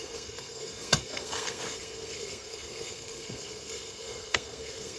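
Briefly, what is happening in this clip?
Scattered scrapes and knocks of a hand digging tool working forest soil to set a plant in the ground, over a steady faint drone.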